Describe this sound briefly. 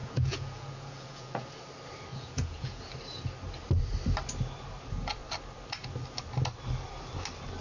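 Sharp clicks and taps of a screwdriver and hands working the screws on the underside of a Remington 700 rifle's wooden stock, with a few dull thumps as the rifle is handled.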